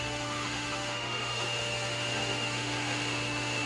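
Steady mechanical hum with an even hiss and a faint high whine, unchanging throughout.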